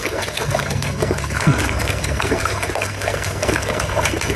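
Pool water splashing and trickling as bare feet kick and dangle in a swimming pool, many small quick splashes over a steady dribbling wash.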